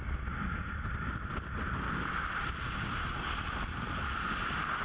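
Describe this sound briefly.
Freefall wind rushing over a head-mounted camera's microphone, a loud, steady roar.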